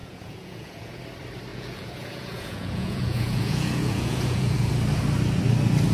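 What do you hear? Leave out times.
Street traffic noise: a steady low rumble of vehicle engines and road noise.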